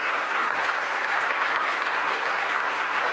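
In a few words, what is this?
applause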